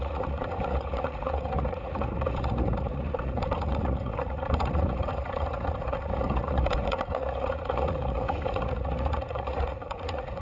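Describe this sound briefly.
Mountain bike rolling over a dirt singletrack, heard from a GoPro mounted on the handlebars: steady tyre and bike rattle noise.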